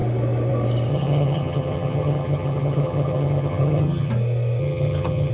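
Electric pottery wheel running with a steady low motor hum while wet slip is scraped and wiped off its spinning wheel head by hand and a tool, with one sharp knock about three and a half seconds in.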